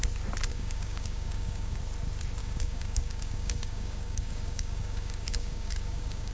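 Steady low hum with two faint steady tones, broken by sparse, irregular sharp clicks and crackles.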